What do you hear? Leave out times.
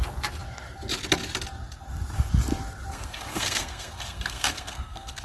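Scattered light clicks and taps of plastic window-regulator clips being handled and pried off the bottom edge of a truck's door glass, over low wind rumble on the microphone.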